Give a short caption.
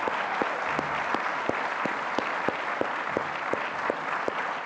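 A large audience in a tiered lecture theatre applauding.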